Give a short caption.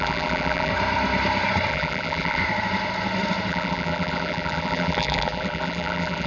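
Motorcycle engine running steadily while riding, with a steady whine through the ride, heard from a camera mounted on the bike. Four short sharp knocks cut through it along the way.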